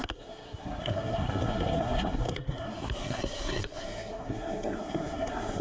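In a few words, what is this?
underwater bubbles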